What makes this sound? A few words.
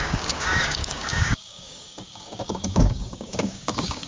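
crow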